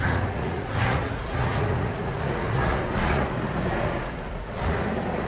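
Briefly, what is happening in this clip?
Chevrolet Opala's engine running as the car is driven out of the garage.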